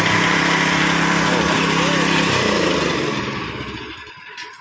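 Engine driving a lowbed trailer's hydraulic ramp lift, running steadily, then slowing and stopping about three to four seconds in.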